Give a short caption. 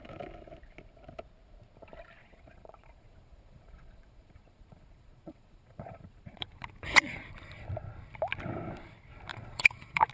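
Muffled underwater sound picked up through a GoPro housing.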